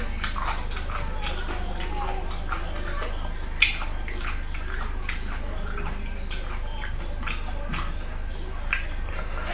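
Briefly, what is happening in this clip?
Close-miked mukbang chewing: a person chewing a mouthful of squid and rice, with many short smacking clicks from the mouth over a steady low hum.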